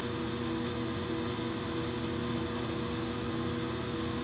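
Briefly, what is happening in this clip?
Milling machine running a 3/8-inch end mill that is cutting a V-groove into a metal block.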